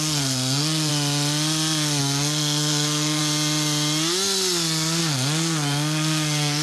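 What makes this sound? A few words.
chainsaw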